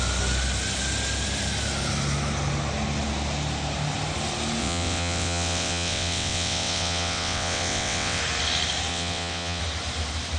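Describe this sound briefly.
Ambulance siren on a BC Ambulance Service unit responding through an intersection.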